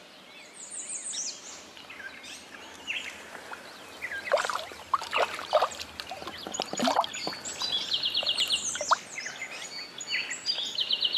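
Songbirds singing and chirping, with a rapid trill heard twice in the second half. About halfway through come a few short splashes in the water, the loudest near the two-thirds mark.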